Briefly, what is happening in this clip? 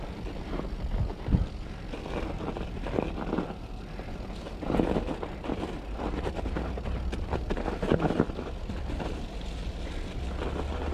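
Mountain bike rolling over snowy, muddy singletrack: tyre and trail noise with wind buffeting the microphone, and scattered knocks and rattles from the bike over bumps.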